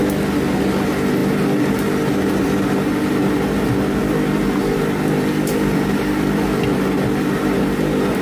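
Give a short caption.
Meat deep-frying in a pot of hot oil, a steady sizzle and bubbling, over a loud, steady machine hum.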